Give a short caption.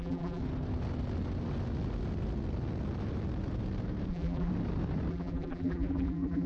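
Inline-four sportbike engine heard at speed with heavy wind rushing over the microphone.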